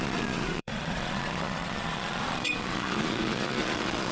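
Toyota Fortuner SUV's engine pulling hard as it climbs a sand dune, its tyres churning and throwing sand. The sound drops out for an instant about half a second in.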